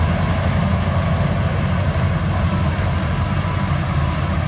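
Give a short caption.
Simran 676 combine harvester's engine running steadily.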